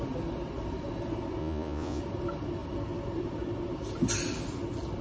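Steady low rumble of a room's background noise, with a single knock about four seconds in and a short scraping rustle right after it as kitchenware is handled on the counter.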